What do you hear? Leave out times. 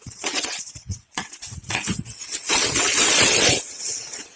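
Plastic packaging crinkling and rustling in loud, irregular bursts as a plastic mailer bag is cut open with scissors and the clear plastic wrap is handled and pulled off a thermal delivery bag.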